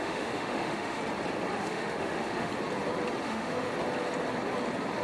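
Steady din of a marching crowd, many voices blending into one continuous noise.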